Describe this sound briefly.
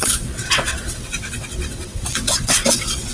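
Pencil-type drawing tool scratching on paper in short, irregular sketching strokes.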